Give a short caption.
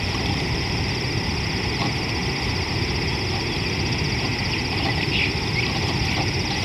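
Steady savanna ambience: a constant high buzzing drone over a low, even rumble.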